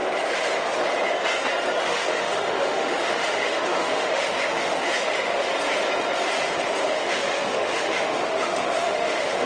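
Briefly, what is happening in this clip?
Ride inside a 1949 Melbourne streetcar running along the track: a steady loud running noise of wheels and car body, with frequent rattling clicks.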